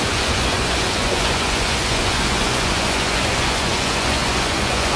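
Steady rain: an even, unbroken hiss of falling rain with no single drops or changes standing out.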